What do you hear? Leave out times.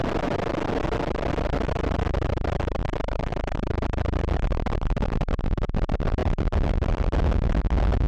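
Very loud, heavily clipped and distorted noise with a deep, shifting bass rumble.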